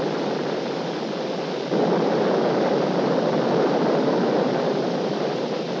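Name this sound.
rocket engine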